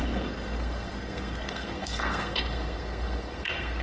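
Two sharp clicks about a second apart over a faint steady low hum.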